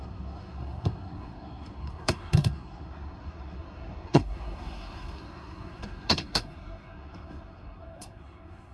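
Scattered sharp knocks and clicks over a low steady rumble, typical of handling and cabinet or door sounds. The loudest comes about halfway through, and two come close together about two-thirds of the way in.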